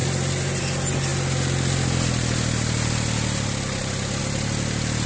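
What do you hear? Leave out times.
John Deere 5045 tractor's three-cylinder diesel engine running steadily as the tractor drives through a muddy field, heard from the driver's seat.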